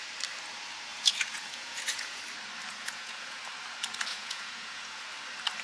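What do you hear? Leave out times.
A spatula stirring and scraping cream cheese cheesecake batter around a plastic mixing bowl: irregular clicks and scrapes against the bowl with wet squishing of the batter.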